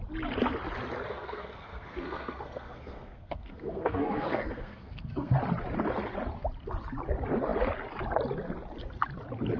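Kayak paddle strokes through calm water: the blade dips and pulls with a splash and swish every couple of seconds.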